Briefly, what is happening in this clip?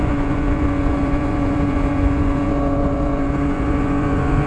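Motorcycle engine running at a steady cruise, its pitch almost constant, over wind and road noise.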